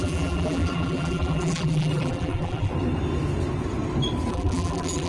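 Dubai Metro train heard from inside the front car: a low rolling rumble with a thin, steady electric whine that fades about halfway through as the train slows at a station. There is a sharp click about two seconds in.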